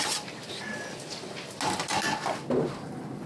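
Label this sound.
rooster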